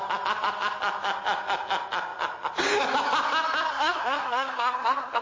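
A man laughing loudly in rapid, unbroken pulses. About two and a half seconds in, the laughter grows fuller, with higher rising-and-falling peals.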